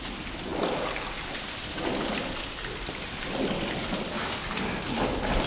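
Water from a hose spraying onto piglets and the wet concrete floor of their pen, a steady hiss like rain, with lower sounds swelling about once a second or so.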